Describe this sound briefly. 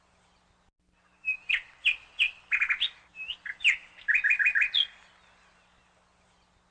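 Birds chirping.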